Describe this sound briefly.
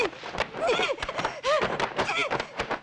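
Martial-arts fight sound from a wuxia film: a rapid run of sharp strikes and hits mixed with short shouted cries that rise and fall in pitch.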